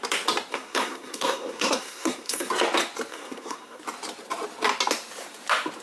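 A pickup door's wiring harness and its plastic connectors and grommet being pushed and guided into the door, giving irregular sharp clicks, taps and rattles.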